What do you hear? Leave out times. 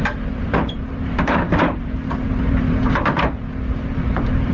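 Plastic milk crates knocking and clattering as they are lifted, set down and stacked, a dozen or so short knocks over a steady low hum.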